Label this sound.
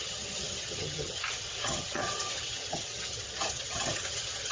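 frying pan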